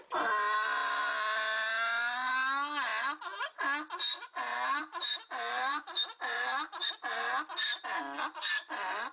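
Donkey braying: one long drawn-out note, then a rapid run of short, repeated hee-haw calls.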